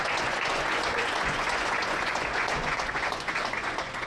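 Crowd applauding: many people clapping at once, thinning out near the end.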